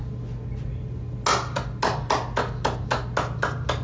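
One person clapping hands, sharp separate claps about four a second, starting about one and a half seconds in over a low steady room hum.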